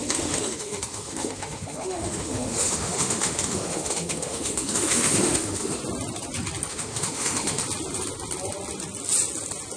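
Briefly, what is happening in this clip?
A large flock of domestic desi pigeons cooing together in a continuous, overlapping murmur, with many short clicks and rustles among them.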